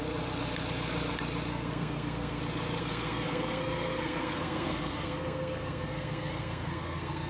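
A steady, low engine hum with a faint held tone above it, and a regular pattern of short, high-pitched chirps coming in quick pairs, about two to three a second.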